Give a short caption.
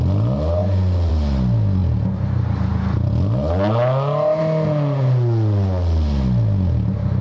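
Toyota Celica's four-cylinder engine being revved from the tailpipe end: two quick rises and falls in revs.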